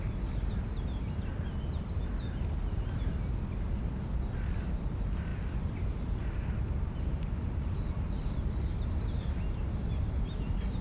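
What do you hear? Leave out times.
Small birds chirping and trilling in short, scattered calls over a steady low rumble.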